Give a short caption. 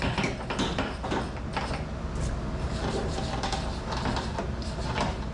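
Dishes and cutlery clattering, with many short knocks and clinks, over a steady mechanical rumble.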